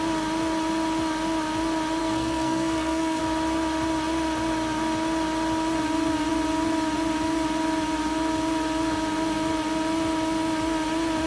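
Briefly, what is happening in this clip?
Quincy rotary screw air compressor running with a steady whine over a hum.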